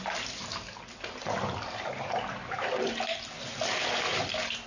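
Water sloshing and splashing in a filled bathtub as a person moves in it, in irregular swells, the loudest about four seconds in.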